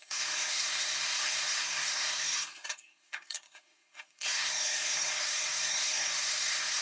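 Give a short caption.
A drill press running steadily as its bit bores into a block of wood.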